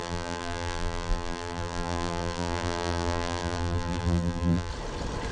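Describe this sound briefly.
Wind rushing over the microphone of a camera on a moving road bike, mixed with tyre and road noise.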